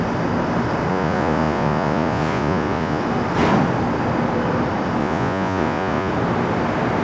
cart with plastic wheels on asphalt outside store
a store employee rolls a cart with plastic wheels on an asphalt parking lot